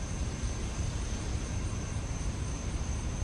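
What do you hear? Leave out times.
Steady, high-pitched insect drone of summer crickets or cicadas, with a faint pulsing above it, over a low, even rumble.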